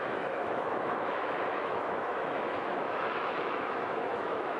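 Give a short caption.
AV-8B Harrier's Rolls-Royce Pegasus turbofan running at high thrust, a loud, steady jet roar as the jump jet holds low and slow over the water.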